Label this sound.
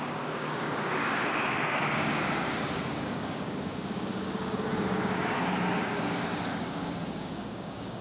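jet airliner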